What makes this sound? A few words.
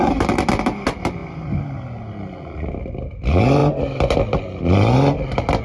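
car exhaust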